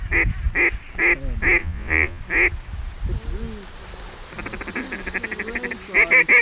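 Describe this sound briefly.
Mallard quacking: loud quacks in quick, evenly spaced series.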